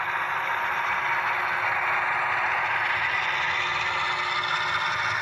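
Model train running past close by: a BNSF diesel locomotive and covered hopper cars rolling along the track, with a steady hiss and rattle.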